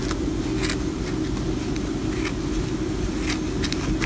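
A few faint, irregularly spaced snips of small scissors cutting into a bundle of acrylic yarn to trim a pom-pom, over a low steady room hum. The small scissors are struggling to cut through the yarn.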